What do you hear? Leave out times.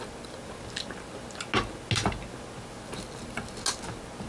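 Close-miked chewing and mouth sounds of eating rice and fried tilapia by hand, with many short wet smacks and clicks at irregular intervals.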